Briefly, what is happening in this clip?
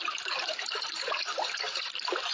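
Running water, splashing steadily without a break.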